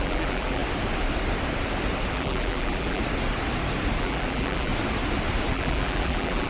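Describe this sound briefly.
Hogenakkal Falls on the Kaveri River: a steady, heavy rush of water pouring over the rock cascades and churning through the gorge, with a deep low rumble underneath.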